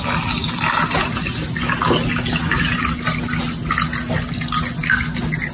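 Crystal-growing solution poured from a mixing bowl into a small cup: a faint trickle with a few small drips.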